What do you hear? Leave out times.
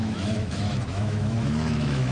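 Off-road competition 4x4's engine revving hard and unevenly as it is driven over a dirt course, its pitch climbing and falling repeatedly with short drops in level, with a voice over it.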